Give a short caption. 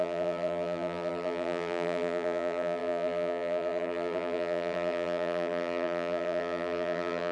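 Tractor-drawn air-blast sprayer running while it blows disinfectant mist, its fan giving a steady whine over a rushing of air and engine noise.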